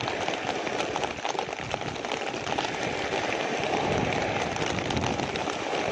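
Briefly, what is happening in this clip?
Steady rain falling on a clear plastic sheet close by, with small waves breaking on a pebble shore and swelling up now and then.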